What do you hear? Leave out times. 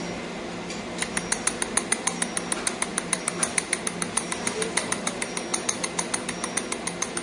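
Thulium fiber laser firing at a kidney stone under water.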